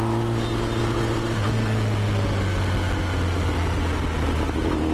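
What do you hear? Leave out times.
Kawasaki ZX-10R's inline-four engine through an Akrapovic full-system exhaust, under way.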